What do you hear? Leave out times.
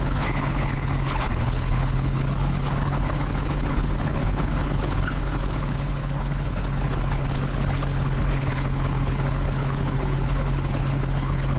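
Caterpillar D9 bulldozer's diesel engine running steadily and loud while towing a pull scraper.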